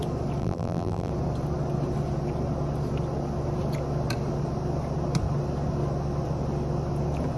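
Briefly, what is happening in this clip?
Steady low mechanical hum from a running machine, with a few short sharp clicks.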